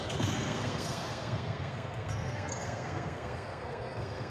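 Basketball being dribbled on a hardwood court, with sneakers squeaking as players cut and stop, all echoing in a large gym.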